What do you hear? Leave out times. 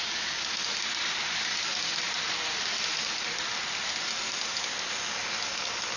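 Kato N-scale E233 Chuo Line model train running past on its track: a steady whirring and rail noise that swells as the cars go by.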